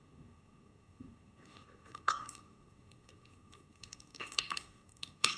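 Wet clay squelching and squishing as hands squeeze and crush a freshly thrown vase, in short irregular bursts: a few about one and a half seconds in, then a run of them near the end.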